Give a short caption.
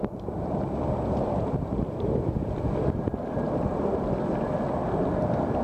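Jet airliner on final approach, a steady engine drone with a constant whine running through it, under heavy wind rumble on the microphone.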